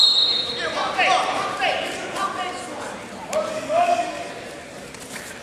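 A referee's whistle gives a short blast at the start, restarting the wrestling bout. After it come several short shouts from voices in the hall and a few dull thuds.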